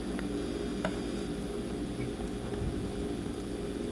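Steady low electrical hum, with a sharp faint click just after a second in and a soft low bump near three seconds.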